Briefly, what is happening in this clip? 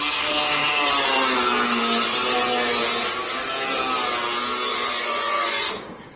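Angle grinder cutting into steel.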